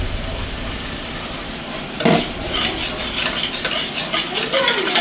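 Wire whisk stirring in a bowl of tomato sauce that is being thinned with broth, scraping and ticking against the bowl as it is mixed lump-free. A single sharp knock comes about two seconds in.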